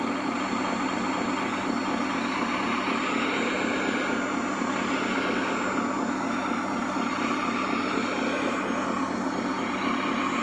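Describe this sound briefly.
Radio-controlled model LiuGong wheel loader working: a steady simulated diesel engine sound runs throughout, with whines that rise and fall several times as it drives and lifts its bucket.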